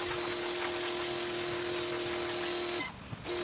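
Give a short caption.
Electric pressure washer spraying water, a steady motor hum under a loud hiss. It cuts out briefly many times, as in short trigger releases.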